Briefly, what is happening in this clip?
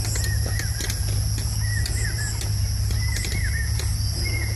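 Rural paddy-field ambience: wind rumbling on the microphone under a steady, high insect drone of crickets.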